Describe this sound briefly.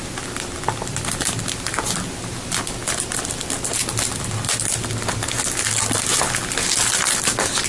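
Plastic shrink wrap crinkling and crackling as it is handled off a Blu-ray case.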